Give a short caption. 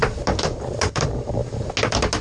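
Paintball markers firing.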